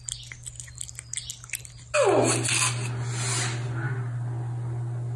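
A cat eating soft wet pâté from a plastic plate: a quick run of small wet chewing and lapping clicks. About two seconds in, the sound changes suddenly to a louder room with a steady low hum, opening with a brief falling vocal sound.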